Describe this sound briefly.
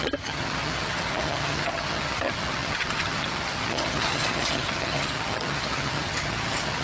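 Steady rushing noise, with scattered light clicks and rustles as items are handled in a plastic crate.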